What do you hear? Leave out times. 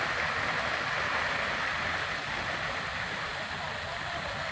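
Water hissing out of a homemade hose-end sprinkler nozzle in a wide fan of jets and falling on the plants and soil of garden beds.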